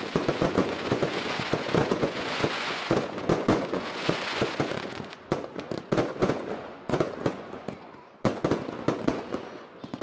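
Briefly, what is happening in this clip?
Fireworks finale barrage.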